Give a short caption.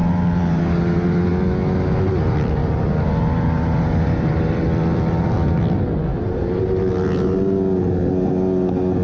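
Yamaha R15 V3's 155 cc single-cylinder engine at high revs, heard from the rider's seat with wind rush.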